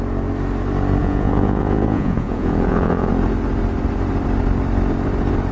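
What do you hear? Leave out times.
KTM RC 390's single-cylinder engine under way, heard from the rider's seat. It runs steadily.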